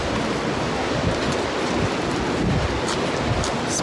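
Steady rushing noise of wind on a phone's microphone, with a few faint scuffs.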